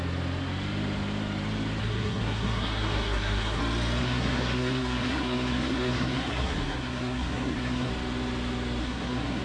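Mercedes Unimog engine pulling steadily in second gear off-road. The pitch swings up and back down right at the start, then holds steady and rises a little about three and a half seconds in.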